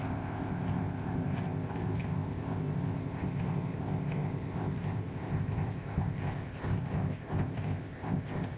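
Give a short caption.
Massey Ferguson tractor's diesel engine running steadily under load while it drives a Welger AP61 small square baler baling hay.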